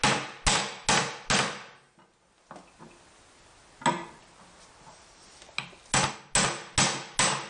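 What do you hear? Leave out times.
Hammer striking a socket to drive a new rubber bushing into a 1969 Chevy Nova upper control arm.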